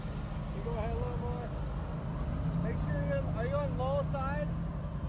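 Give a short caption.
An engine running steadily.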